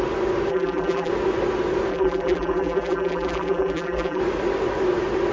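BMW 7 Series (E66) engine idling steadily in the engine bay, with the air conditioning running on high while the system is charged with refrigerant.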